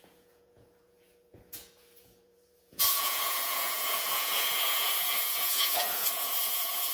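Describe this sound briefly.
Compressed-air blow gun blowing out a freshly honed and brake-cleaned master cylinder bore.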